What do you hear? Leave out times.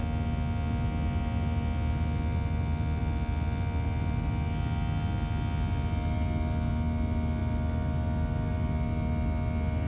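Boeing 737-700's CFM56-7B jet engines at takeoff thrust, heard inside the cabin: a steady, loud low rumble with several steady whining tones layered on top. This runs through the takeoff roll, liftoff and initial climb.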